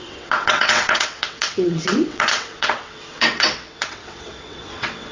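Metal utensils clinking and scraping against steel pans and a small steel plate in a quick irregular run, starting about half a second in and stopping about four seconds in.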